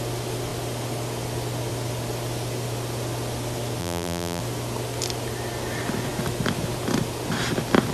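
A steady low hum, with a few faint soft noises in the last few seconds.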